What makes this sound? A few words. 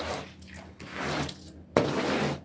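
squeegee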